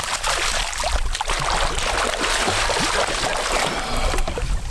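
Water splashing and sloshing against the side of a boat as a muskie thrashes in a landing net, with a steady low rumble underneath; the splashing thins out near the end.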